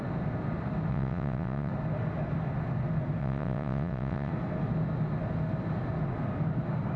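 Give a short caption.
Glass furnace burners and a combustion blower running steadily: a constant low hum under a dense rushing noise.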